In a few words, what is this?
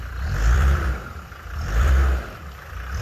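diesel engine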